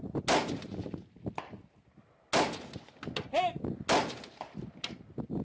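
Colt LE6920 AR-15 carbine, 5.56 mm, with a PWS FCS556 muzzle brake, firing three loud, sharp shots spaced a second or two apart, with fainter reports in between. A short ringing tone follows about a second after the second loud shot.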